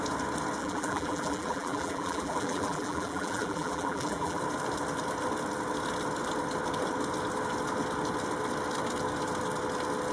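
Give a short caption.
Steady machine hum: a few constant tones over an even hiss, unchanging throughout.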